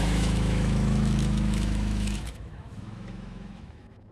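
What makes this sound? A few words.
engine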